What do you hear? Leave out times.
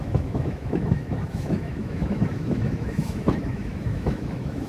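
Heritage railway carriage rolling slowly, heard from on board.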